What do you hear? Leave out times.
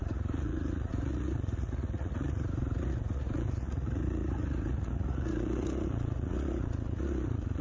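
Dirt bike engine running while riding, its pitch shifting up and down with the throttle, with wind rush over the top.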